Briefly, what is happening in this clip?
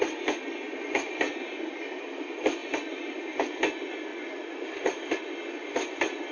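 Passenger train rolling past at speed, its wheels clacking over the rail joints in quick groups of sharp clicks over a steady rolling noise.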